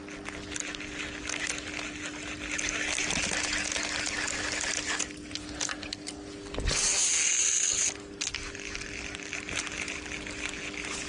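A baitcasting reel cast: about seven seconds in, a dull thump is followed by the spool whirring for about a second as the line pays out, and the whirring stops suddenly. Under it runs the steady rush of flowing river water, with small clicks from the reel being handled.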